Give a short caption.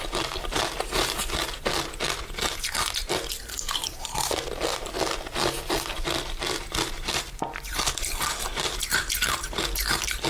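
Crunching and chewing of powdery ice dusted with matcha powder, picked close by a clip-on mic: a dense, unbroken run of fine crackles, with fingers digging into the crumbly ice in the mould.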